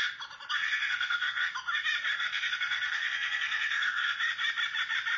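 Laughing kookaburra giving its laughing call: a long run of rapid cackling notes, with a brief break about half a second in.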